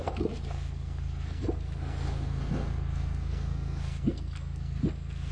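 Steady drone of a high-pressure drain jetter's engine while its root-cutter nozzle jets water down a blocked stormwater pipe. Water gurgles up through the flooded pit in short bubbling pops, about six of them.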